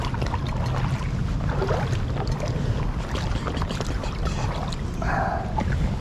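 Someone wading through a creek: water sloshing and splashing around the legs, with a few louder swishes.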